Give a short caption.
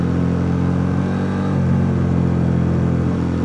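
KTM 890 Duke R's parallel-twin engine heard onboard while riding, its pitch rising and falling repeatedly as the throttle opens and closes through a run of bends.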